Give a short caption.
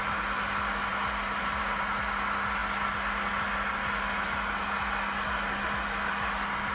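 Hair dryer running steadily: a continuous airy rush with a low, even hum underneath.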